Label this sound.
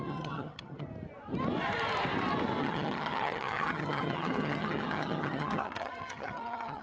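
voices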